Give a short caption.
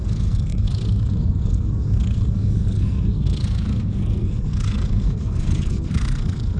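Calico cat purring steadily while it is stroked on the head and chin, with soft, repeated rustling from the hand moving over its fur.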